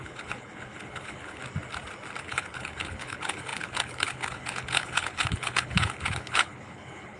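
GAN 3x3 speed cube being turned by hand, its plastic layers clicking as they rotate. The clicks are sparse at first, become a fast flurry of turns from about two and a half seconds in, and stop abruptly near the end.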